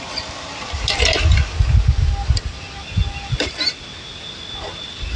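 MN99s Defender RC scale crawler working its way over rock and dry leaf litter: sharp clicks and crackles about a second in and again near four seconds, over a low rumble that is loudest in the first half.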